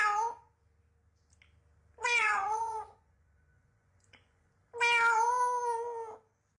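African grey parrot imitating a cat's meow three times, each call sliding down in pitch and then holding, the third the longest.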